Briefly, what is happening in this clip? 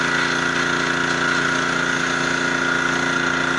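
High-pressure washer running steadily: the motor and pump drone under the hiss of the water jet on the stone.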